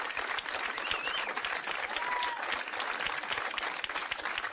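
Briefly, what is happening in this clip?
Audience applauding and cheering to welcome a band on stage, with a few short shouts among the clapping.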